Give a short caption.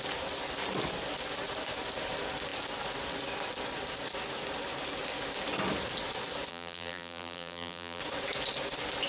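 Egg rolls deep-frying in hot oil in a pan: a steady sizzle with scattered crackles and pops.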